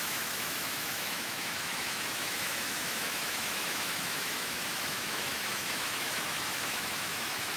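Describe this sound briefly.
Fast mountain river rushing over rocks in white-water rapids, a steady, unbroken water noise.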